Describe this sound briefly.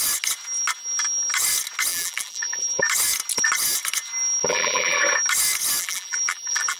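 Precision Matthews 1440TL metal lathe running during thread-cutting passes with a brazed carbide tool bit, a thin steady high whine underneath.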